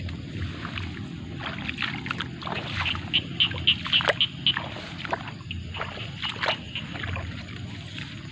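Scuffing footsteps on a muddy field bund and leaves brushing past, with handling noise on a handheld phone's microphone. A quick run of short high-pitched chirps comes about two and a half seconds in.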